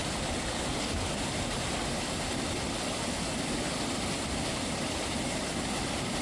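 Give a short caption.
Steady rushing water, an even noise that does not change.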